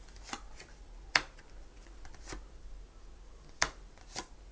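Tarot cards being handled: about half a dozen sharp, separate card snaps and taps at irregular intervals.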